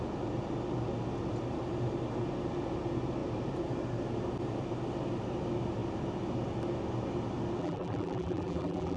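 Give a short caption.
LS MT357 diesel tractor running steadily while its hydraulic top-and-tilt kit works a box blade.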